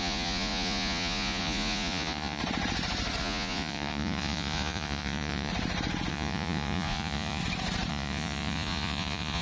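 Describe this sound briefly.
Homemade engine-driven circular sawmill running, its large blade ripping a log lengthwise: a steady machine drone with a high whine from the blade in the wood.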